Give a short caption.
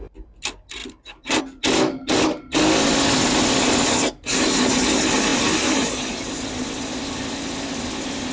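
Ryobi cordless impact driver with a long socket extension, doing up a Loctited bolt on a truck's chassis frame. It gives a few short trigger blips.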